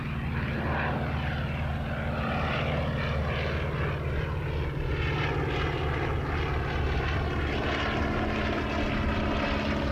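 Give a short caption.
Focke-Wulf Fw 44 J Stieglitz biplane's Siemens Sh 14 seven-cylinder radial engine and propeller in flight.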